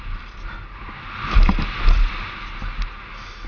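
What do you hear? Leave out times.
Mountain bike descending a rough dirt and rock trail: tyres running over dirt and rock, frame and chain rattling, with wind rumble on the helmet camera.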